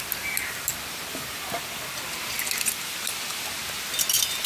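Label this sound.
kitchen utensils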